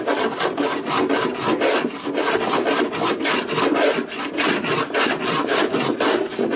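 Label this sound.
hand plane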